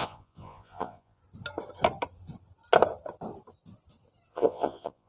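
A string of irregular short knocks and clinks as metal parts are handled against a motorcycle engine's aluminium crankcase.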